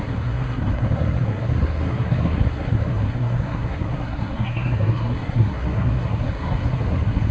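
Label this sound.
motorcycle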